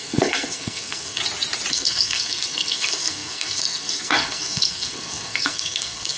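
Okra sizzling and crackling in hot oil in a steel kadai, with scattered small pops. One sharp click about four seconds in.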